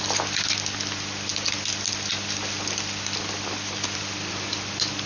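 Small Paper Snips scissors cutting a stamped paper piece: faint, irregular snips and paper rustles, with one sharper click about five seconds in.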